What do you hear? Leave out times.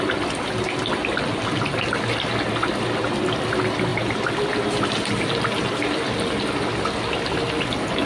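Potato cutlets frying in hot oil in a kadai.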